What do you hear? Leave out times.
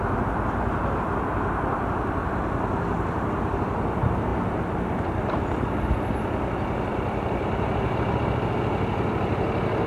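Stock-exhaust 2017 Yamaha MT-07's 689 cc parallel-twin engine running under wind rush, muffled by a microphone in the rider's jacket pocket.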